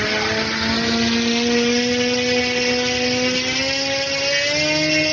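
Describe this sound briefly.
Brushless outrunner motor on a test bench spinning a propeller, a steady whine with propeller noise.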